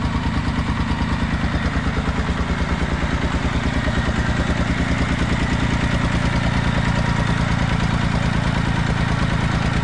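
Massey Ferguson 200 Turf tractor engine running steadily at low speed with an even pulse, getting slightly louder in the middle as the tractor creeps forward.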